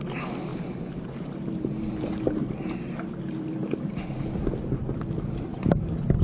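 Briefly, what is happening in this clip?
Wind buffeting the camera microphone, with handling knocks as the camera is moved.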